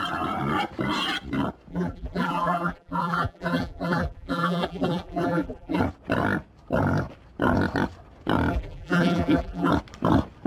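Wild boar grunting over and over, short rough grunts coming about twice a second.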